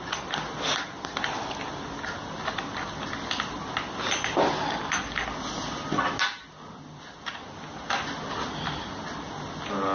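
Scattered light metallic clicks and taps of a hex key working the saddle clamp bolts on a bicycle seatpost, with one sharper click past the middle.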